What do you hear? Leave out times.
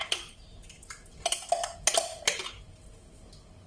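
A metal spoon clinking and scraping against a jar and a bowl as whole-grain mustard is scooped out and added, in a few irregular clusters of light taps.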